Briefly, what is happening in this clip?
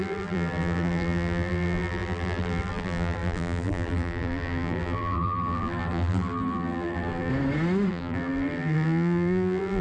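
Rotax DD2 kart's 125 cc single-cylinder two-stroke engine heard onboard at racing speed.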